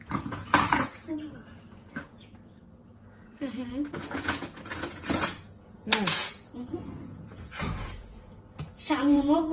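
Kitchen utensils clinking and knocking against bowls and dishes while cake batter is being portioned, with several sharp clinks scattered through.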